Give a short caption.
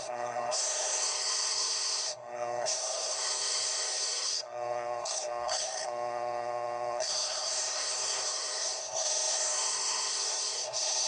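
Dremel Model 700 mini lathe's small electric motor running with a steady whine.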